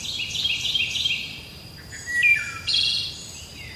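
Birds singing: a run of quick, falling chirps, then brighter, louder calls about two and a half seconds in.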